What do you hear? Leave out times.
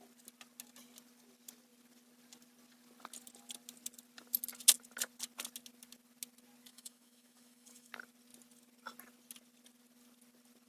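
Scattered metallic clinks, taps and scrapes of hand tools and engine parts while diesel injectors are refitted into an Isuzu 6WG1 cylinder head.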